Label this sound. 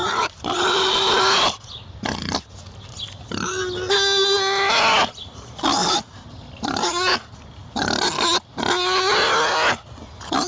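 animal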